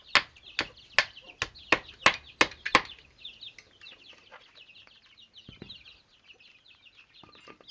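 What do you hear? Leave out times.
Repeated blows of a hand tool chopping into a block of wood.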